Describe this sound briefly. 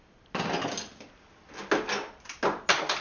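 Lego bricks and wall sections being pried apart and dropped onto piles of loose bricks on a table: irregular hard plastic clicks and clattering, a few sharp knocks at a time with short gaps between.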